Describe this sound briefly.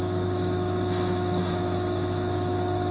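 Tow-behind wood chipper's engine running at a steady speed with a constant hum, with a few short rushes of noise over it.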